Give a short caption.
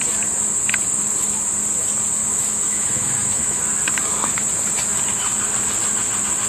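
Steady high-pitched insect chorus, an unbroken drone.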